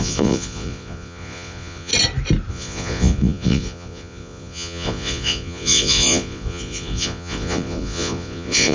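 Cutlery clinking against ceramic plates: scattered short taps and clinks of knife and fork on dishes, in small clusters with quieter gaps between.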